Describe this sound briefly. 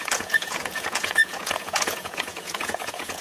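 Wood fire crackling close-up, a dense run of sharp crackles and pops.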